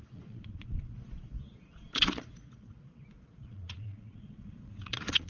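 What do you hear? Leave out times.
Fishing gear being handled on a plastic kayak.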